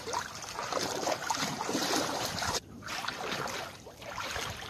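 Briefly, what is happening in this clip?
Pool water splashing and sloshing as a swimmer kicks with swim fins and strokes.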